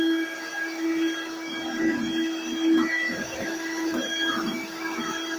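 Small red stick vacuum cleaner running, its motor giving a steady whine as it is pushed back and forth over a hardwood floor, with some rougher rubbing noise from the floor head in the middle.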